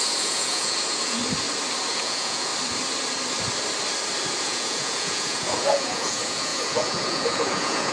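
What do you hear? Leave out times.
Steady hissing noise.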